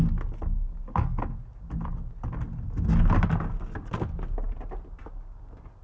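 Badgers scuffling at a bin: an irregular run of thumps and knocks, the loudest flurry about three seconds in, then quieter.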